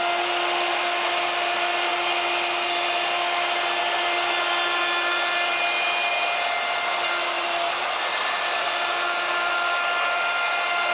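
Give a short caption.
DeWalt handheld router with a bearing-guided rabbeting bit running at a steady high pitch as it cuts a rabbet along the inside edge of a wooden frame.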